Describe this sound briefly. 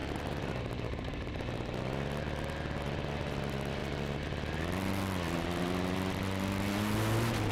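Motorcycle engine running under the rider's onboard camera.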